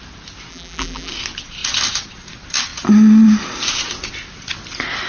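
Soft crinkling and rustling of a thin resin mold being flexed and peeled to pop out a red resin coffin frame, with a few small clicks. A short hummed "hmm" comes about three seconds in.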